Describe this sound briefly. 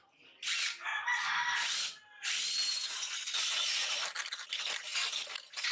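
Cordless drill turning a small hole saw cutter into the steel housing of a refrigerator compressor. It makes two short bursts.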